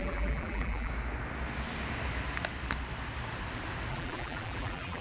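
Road traffic: a steady rumble and hiss of passing vehicles, with two short clicks about two and a half seconds in.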